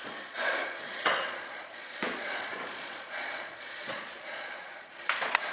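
A woman panting hard through the mouth from heavy exertion, picked up close by a clip-on microphone on her chest, with a few sharp knocks near the end.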